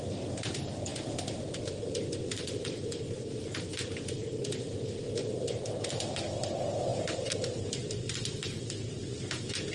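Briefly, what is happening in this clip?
Wood fire crackling, with irregular sharp pops and snaps.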